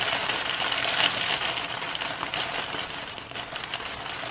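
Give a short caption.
Steady rain.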